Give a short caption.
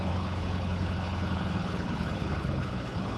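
Twin-turbocharged 6.4-litre HEMI V8 of a 2013 Dodge Challenger SRT8 running on a chassis dyno: the revs climb and drop several times.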